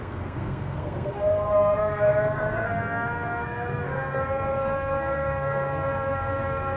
Hamtramck, MI, USA - Islamic Call to Prayer (Evening on Holbrook St.)
Islamic Call to Prayer recorded in early evening on sidewalk on Holbrook Street. Used a Tascam DR o7 handheld with wind screen and low cut filter on. Right beside a very busy street, loud passing of cars with some light urban ambiance finish the atmosphere. Only edits in audacity were fade in, out, and slight gain increase.
April 2015